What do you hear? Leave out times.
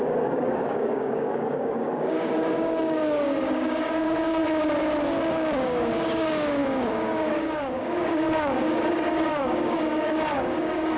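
Several Le Mans prototype race cars accelerating hard through a race restart on a wet track. Their engines climb in pitch through repeated upshifts as they pass.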